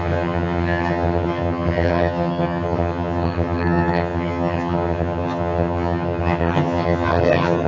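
A few scattered, distant shouts from soccer players and sideline spectators, the loudest near the end, over a steady low hum and outdoor background noise.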